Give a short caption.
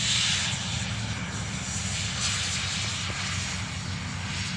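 An Eclipse very light jet's twin Pratt & Whitney Canada PW610F turbofans whine at taxi power, growing much louder as the jet rolls up close.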